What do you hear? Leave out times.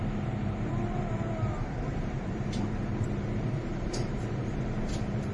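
Steady hum and rumble inside an MTR Island Line M-Train car.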